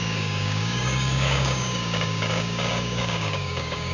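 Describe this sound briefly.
Rock-crawler buggy's engine revving up and down again and again in short bursts as the buggy climbs over boulders.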